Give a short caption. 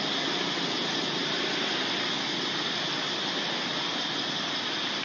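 Steady, unbroken insect drone in the trees, with a high hum holding at one pitch, typical of cicadas.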